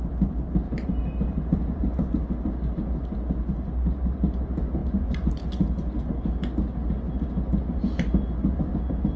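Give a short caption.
Cat exercise wheel turning as a cat walks in it.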